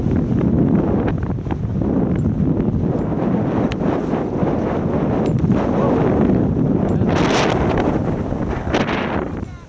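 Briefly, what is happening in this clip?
Wind buffeting a Garmin Virb 360 camera's microphone during a ski descent, a continuous rushing noise that swells and eases, mixed with skis hissing and scraping over the snow.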